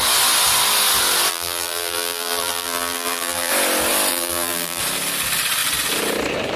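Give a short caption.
Dirt bike engines running, with a fast steady putter.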